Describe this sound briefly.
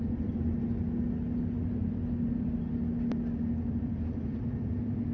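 Steady low engine and road rumble of a moving road vehicle, heard from inside the cabin, with a constant low hum running through it.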